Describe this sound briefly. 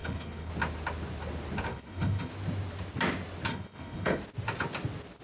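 Scattered sharp clicks and taps of wires and hand tools against a metal breaker panel as circuit wires are worked onto the breakers.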